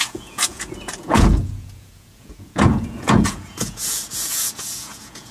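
A car's front passenger door being unlatched and swung open from outside: a series of clicks and knocks from the handle and latch. The loudest is a deep thump about a second in, with two more knocks around two and a half seconds in.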